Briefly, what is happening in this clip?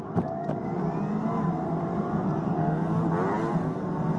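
Traffic heard from inside a moving car's cabin: a steady low running hum, with the engines of nearby vehicles rising and falling in pitch throughout.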